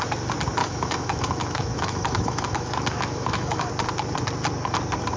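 Hooves of two Marwari horses clip-clopping on a paved road: a quick, uneven run of sharp hoofbeats from the two horses moving side by side.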